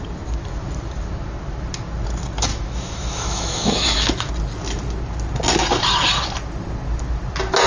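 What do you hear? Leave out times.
Plastic shrink wrap being cut and torn open on a cardboard board-game box: faint scattered clicks and crackles.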